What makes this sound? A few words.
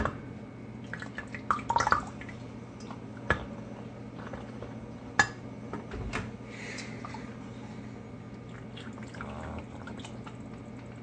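pouring water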